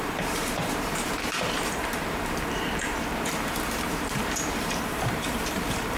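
Close-up eating sounds: scattered light clicks and crunches from chewing crispy fried galunggong fish and rice, and a metal fork and spoon tapping on the plate, over a steady low hum.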